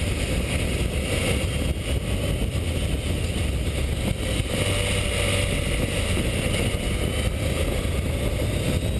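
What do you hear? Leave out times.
Motorcycle being ridden at road speed, heavy wind rush on the bike-mounted microphone over the engine, whose note rises and falls a few times.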